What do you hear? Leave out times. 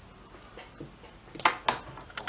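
Tweezers, a soldering iron and small parts clicking and clinking against the workbench while capacitors are being desoldered from an amplifier circuit board. The sound is a scattered series of sharp clicks and knocks.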